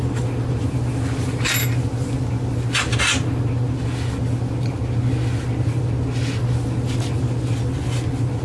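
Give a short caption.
Scattered clicks, knocks and rag rubbing as the Bontrager Drop Line dropper post body is wiped out by hand in a repair stand, over a steady low hum.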